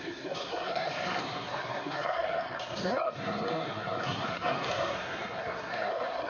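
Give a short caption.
Basketball dribbling on a hardwood gym floor.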